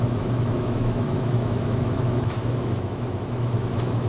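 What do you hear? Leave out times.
Steady machine hum with an even hiss, typical of kitchen ventilation running, with a couple of faint utensil clicks.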